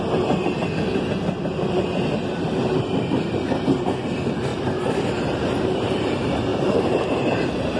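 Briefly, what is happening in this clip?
Freight train of double-stack intermodal container cars rolling past at speed: a steady rumble of steel wheels on the rails.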